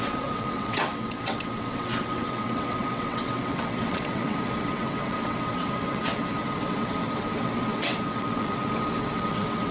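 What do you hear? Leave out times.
Immufuge II serological centrifuge spinning test tubes: a steady whir with a constant high whine.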